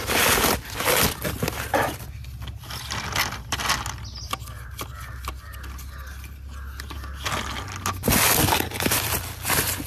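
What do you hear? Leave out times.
Crumpled paper packing rustling and crinkling in a cardboard box as hands dig through it, with irregular scrapes and light knocks of cardboard.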